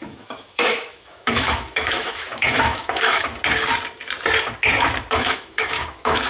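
Wooden spatula stirring peanuts, cashews and dals in hot oil in a non-stick kadai: a couple of knocks at first, then repeated scraping and rattling strokes, about two or three a second, over a light sizzle of frying.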